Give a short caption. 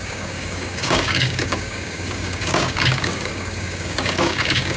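LEGO Technic great ball contraption step module running: a steady motor-and-gear whir.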